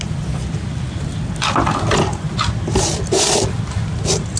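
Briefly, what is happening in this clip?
Red cord being drawn through punched holes in a paper cover while a homemade ball is hand-stitched: scattered short rustles and scrapes.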